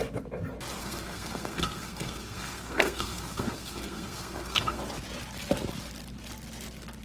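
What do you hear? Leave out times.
Plastic-gloved hands mixing cut chives with red chili seasoning in a stainless steel bowl: irregular crinkling of the plastic gloves and rustling of the chives.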